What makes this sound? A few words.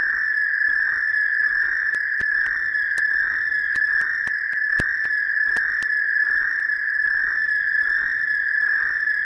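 ringing tone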